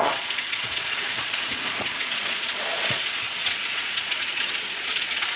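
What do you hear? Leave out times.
Bachmann N-scale model train running on its track: a steady faint hiss of motor and wheels with scattered small clicks.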